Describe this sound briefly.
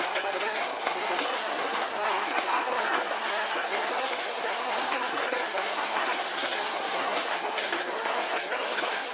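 Kyiv metro train running steadily, heard from inside the carriage: an even rolling noise of wheels on rail, with faint repeated clicks.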